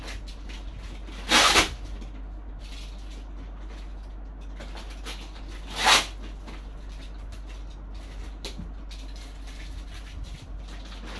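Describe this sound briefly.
Rummaging through a cardboard box of plastic-bagged parts: faint rustling and handling noise.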